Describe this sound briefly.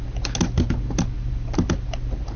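Typing on a computer keyboard: irregular runs of sharp key clicks with a few short pauses between them.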